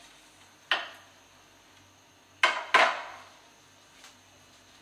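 Sharp knocks and clatters of kitchen things being handled around a stove while someone looks for a cumin tin: one about a second in, a quick double knock near three seconds, and a faint tap after four seconds, each ringing briefly, over a faint steady hum.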